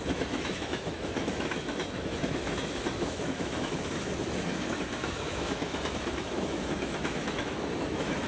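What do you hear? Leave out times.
Freight cars of a CN freight train rolling steadily past: a continuous rumble and clatter of steel wheels on the rails.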